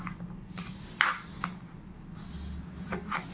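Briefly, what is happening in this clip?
Kitchen knife cutting bottle gourd on a plastic cutting board: irregular taps and clicks as the blade goes through the flesh and strikes the board, over a steady low hum.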